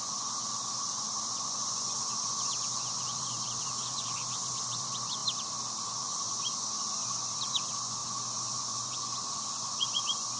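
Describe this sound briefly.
Scattered short chirps of American goldfinches calling at the feeders, some in quick runs of two or three, over a steady high drone of insects.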